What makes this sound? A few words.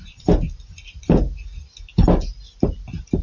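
handling knocks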